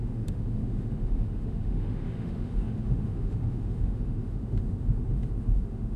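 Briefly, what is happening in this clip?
Steady low rumble of a car driving slowly on a wet road, heard from inside the cabin, with a few light clicks.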